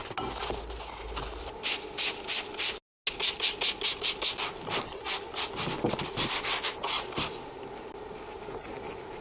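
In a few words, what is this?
brush scrubbing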